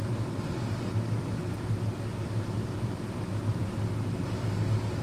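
Steady industrial background drone: a loud, even low hum under a constant rushing noise, with no separate clicks or knocks standing out.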